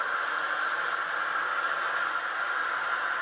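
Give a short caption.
HO scale model train rolling along the track: a steady whirring hiss.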